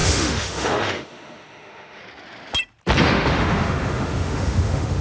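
Black-powder flintlock mortar gun firing: the sound of a blast fading out over the first second. After a short dropout, a second sudden boom about three seconds in, with a long noisy tail.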